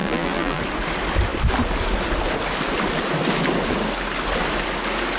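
Sea surf washing against a rocky shore, a steady rush, with wind buffeting the microphone in a couple of low thumps about a second in.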